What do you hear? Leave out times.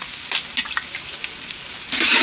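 Eggs sizzling in hot oil in a large aluminium pot.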